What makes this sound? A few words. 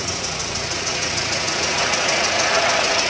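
model steam train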